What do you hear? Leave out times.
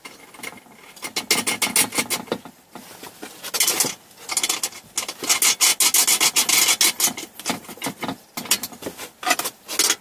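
Irregular clicks, taps and scrapes of hands and tools working on an old washing-machine motor fixed to a homemade wood lathe.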